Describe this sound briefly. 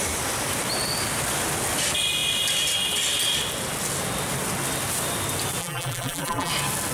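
Steady traffic and street noise around a large flat griddle of cooking dosas.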